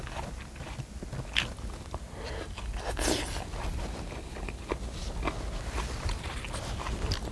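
Close-miked chewing of spicy marinated pork, with wet mouth clicks and smacks. About three seconds in there is a brief, louder rustling noise, over a steady low rumble.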